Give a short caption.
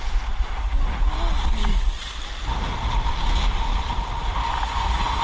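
Wind buffeting the action camera on a windsurf rig, a steady low rumble, over the rush and splash of the board planing through choppy sea.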